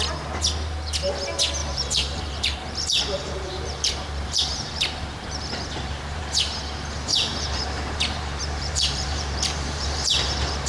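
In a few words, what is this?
bird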